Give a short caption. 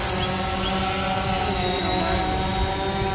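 Camera drone hovering, its propellers giving a steady buzz of several tones at once.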